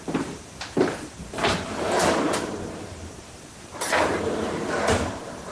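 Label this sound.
knocking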